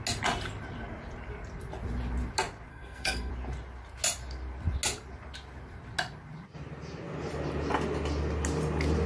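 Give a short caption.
A plastic spoon stirring thick, wet slime in a glass bowl.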